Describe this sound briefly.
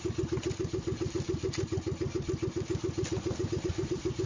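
Outrigger fishing boat's engine running steadily under way, a fast, even beat that does not change, with a hiss of wind and water over it.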